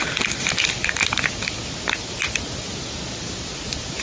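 Clear plastic bag crinkling faintly as a small figure keychain sealed inside it is handled in the fingers: scattered crinkles and ticks over the first two and a half seconds, the loudest a single sharp tick a little past two seconds.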